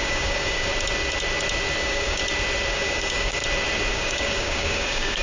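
Computer mouse clicking through POS software screens: about a dozen faint, sharp clicks, many in quick pairs, spread irregularly over a faint steady hum.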